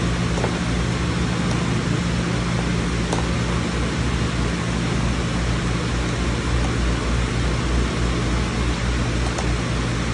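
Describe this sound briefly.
A steady low mechanical hum with a constant hiss, with a few faint clicks scattered through it.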